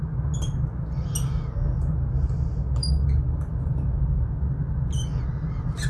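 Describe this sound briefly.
Irregular small metallic clicks and ticks of a rotor lock pick working the pins of a Cisa Astral cylinder lock under very light tension. A steady low hum runs underneath.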